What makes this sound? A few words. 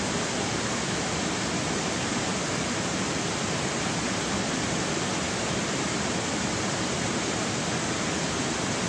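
waterfall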